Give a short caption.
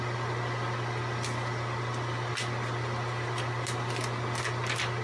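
Plastic carrier sheets crinkling and crackling as they are peeled off heat-pressed vinyl lettering on a T-shirt.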